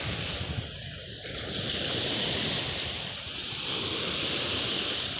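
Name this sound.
waves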